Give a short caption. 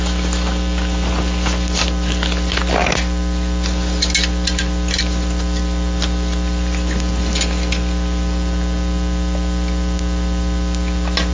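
Steady electrical mains hum, with sparse faint rustles and clicks from latex gloves being pulled on and a hand-held caulk tube being handled.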